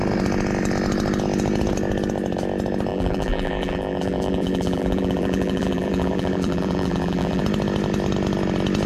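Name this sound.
chainsaw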